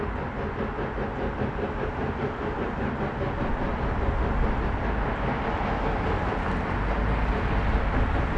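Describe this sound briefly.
Steam-hauled narrow-gauge heritage train, led by steam locomotive BLJ 5 THOR, approaching. Its running noise grows steadily louder.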